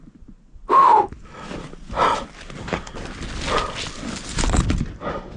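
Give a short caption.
A person breathing hard, in heavy rhythmic breaths, along with footsteps in snow.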